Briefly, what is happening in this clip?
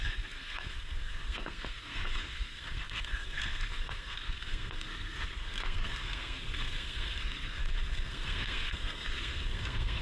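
Mountain bike rolling along a dirt singletrack: tyres crunching over gravel, with frequent clicks and rattles from the bike and a low wind rumble.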